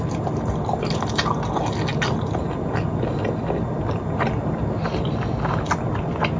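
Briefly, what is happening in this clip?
A man chewing a mouthful of rice with bulgogi beef and kimchi, faint wet clicks and small crunches over a steady low hum.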